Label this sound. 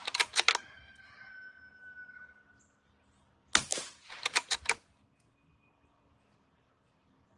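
rifle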